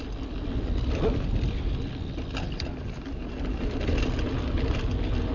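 Cube Stereo mountain bike rolling fast along a dirt singletrack: knobby tyres on packed dirt and leaves, with a steady low rumble and scattered small clicks and rattles from the bike.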